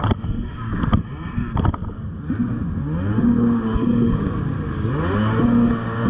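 1994 Tiger Shark 640 jet ski's two-stroke engine running under throttle while riding over choppy water. Hull slaps and spray knock sharply in the first couple of seconds, then the engine's pitch rises and falls a couple of times as the throttle is worked.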